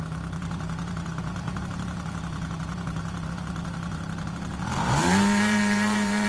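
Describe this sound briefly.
A 40%-scale radio-controlled Piper Cub's engine and propeller idling steadily.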